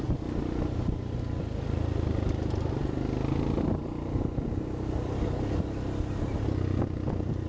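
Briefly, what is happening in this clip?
ATV engine running steadily at trail speed, heard from on board, with a continuous low drone.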